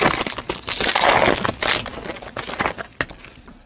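Plastic wrapping on a sealed box of trading cards being torn open and crinkled by hand: irregular crackling, loudest about a second in, dying away shortly before the end.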